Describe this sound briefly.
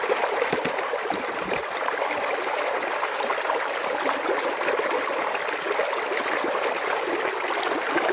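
Shallow stream running steadily over rocks, trickling and splashing.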